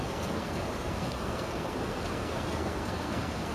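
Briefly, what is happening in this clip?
Swimming pool water splashing and lapping as hands and small bodies move through it: a steady, even hiss of disturbed water with faint small splashes.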